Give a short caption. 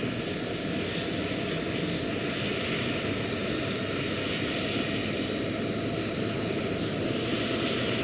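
Turbine engine and rotors of a 2 m scale model Eurocopter H145 helicopter running on the ground. A high whine rises slowly in pitch over the rotor and engine noise, and the whole sound grows gradually louder.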